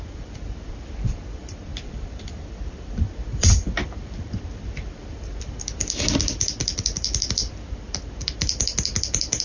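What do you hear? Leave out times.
A clear-housed mechanical keyboard switch (Aquaking V3) pressed rapidly between the fingers, in four runs of fast, light clacking with short pauses between.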